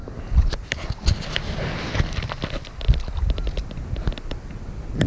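Wind rumbling on the microphone, with scattered short knocks and clicks throughout.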